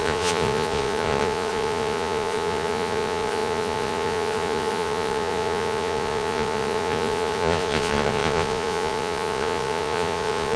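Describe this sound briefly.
Cooling fans running with a steady hum that holds several constant tones, with a few faint ticks here and there.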